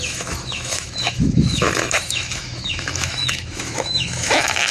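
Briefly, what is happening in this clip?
Bubble wrap crinkling and rustling in irregular bursts as hands handle and unwrap a wrapped glass jar.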